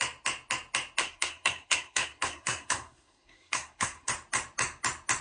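Round-faced Huang embossing hammer striking a copper vessel in rapid, even blows, about four a second, hammer-chasing a concave trench into the metal. The blows stop briefly about three seconds in, then resume.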